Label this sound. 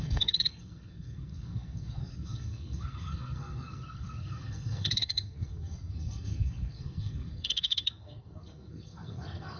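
bulbul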